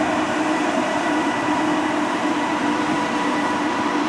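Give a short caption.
VR Sr2 electric locomotive and its passenger coaches moving past, a steady rumble and rush of wheels on rails with a low steady electrical hum.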